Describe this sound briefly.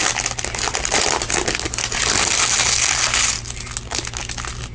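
Foil wrappers of Panini Prizm baseball card packs crinkling and tearing as packs are opened and the cards handled, in irregular bursts with short pauses. A steady low hum runs underneath.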